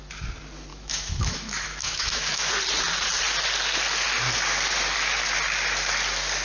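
Audience applauding: clapping starts about half a second in, holds steady, and tapers off near the end, with a few soft thumps at the start.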